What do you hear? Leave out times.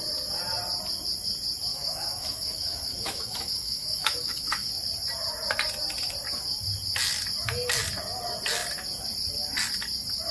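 Crickets chirring steadily in the background, with scattered sharp clicks and knocks as the metal airgun receiver and its fittings are handled and worked with a hand tool.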